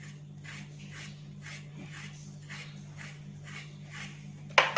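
Large kitchen knife scraping the thin outer skin off a zucchini, short strokes about twice a second over a steady low hum. A sharp knock comes near the end.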